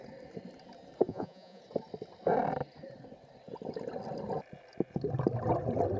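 Muffled underwater sound heard through a submerged camera: scattered sharp clicks and knocks, a short burst of water noise about two and a half seconds in, and a steadier wash of water noise building over the last second or so.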